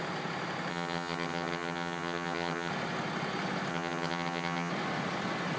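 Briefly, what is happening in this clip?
Massey Ferguson 7624 tractor's six-cylinder diesel engine running steadily as it hauls a silage wagon, a constant drone that grows louder as the tractor draws near.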